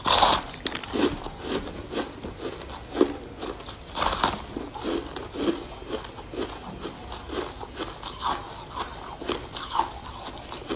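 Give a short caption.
Close-up biting and chewing of compacted shaved ice: an irregular stream of crisp crunches.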